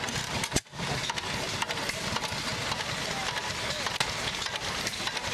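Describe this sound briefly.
Antique hopper-cooled stationary gas engine running.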